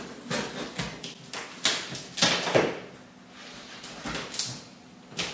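A knife slitting the packing tape along the top seam of a large cardboard box, in a series of irregular short scrapes and rustles of tape and cardboard.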